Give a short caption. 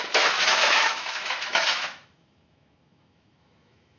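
Ice cubes clattering as they are taken from a plastic tub and dropped into a plastic blender jar. There are two spells of rattling clicks.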